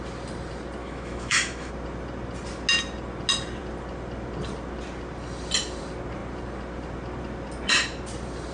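Plastic spoon clinking against a ceramic bowl as a toddler scoops food: about five short, sharp clinks with a brief ringing, spaced irregularly over several seconds.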